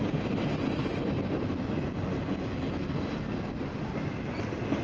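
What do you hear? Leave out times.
Slow freight cars rolling past: steel wheels rumbling and clacking on the rails, with a faint high wheel squeal at times.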